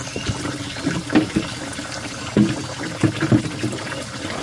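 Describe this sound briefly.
Running water, steady and splashy.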